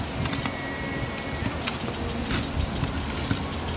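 A few faint, sharp clicks and taps of small metal parts as the float and its hinge pin are worked into place on a Holley 2245 carburetor's top, over a low steady background hiss.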